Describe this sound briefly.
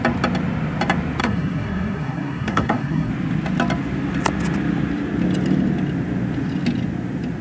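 A prinia's beak and wings tapping and striking against window glass in irregular sharp ticks, sometimes several in quick succession, as the bird tries to get through the pane. A steady low engine-like hum runs underneath.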